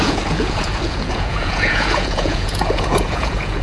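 Steady wash of wind and water, with a low rumble of wind on the microphone.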